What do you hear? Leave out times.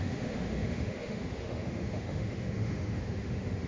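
Steady road noise inside a moving car's cabin: the low rumble of tyres and engine while driving along.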